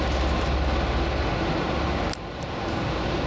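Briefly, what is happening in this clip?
Steady background noise of a large workshop.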